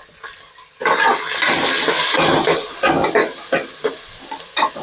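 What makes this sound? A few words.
frying onions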